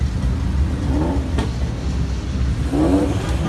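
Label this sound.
car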